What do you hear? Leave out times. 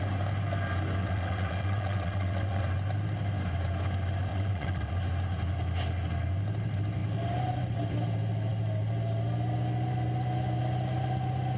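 Late model stock car's V8 engine heard from inside the cockpit, running steadily at low speed.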